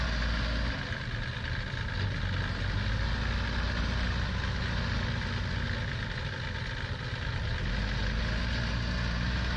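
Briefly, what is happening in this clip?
Diesel engines of a stuck six-wheel dump truck and a Kubota farm tractor running at idle.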